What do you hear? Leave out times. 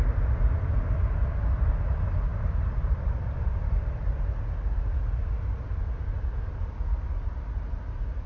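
Boeing 737's twin jet engines spooling up to takeoff power as it starts its takeoff roll.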